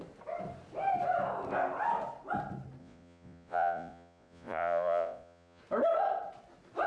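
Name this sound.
dog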